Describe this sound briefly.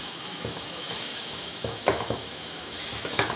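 Hot masala gravy in a granite-coated kadai sizzling steadily as fried mutton pieces go in, with sharp knocks of utensils against the pan.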